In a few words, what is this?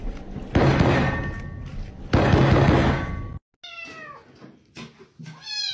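cat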